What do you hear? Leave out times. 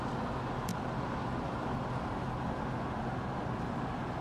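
Car cabin noise while driving: a steady mix of engine hum and road and tyre noise, with a few faint clicks.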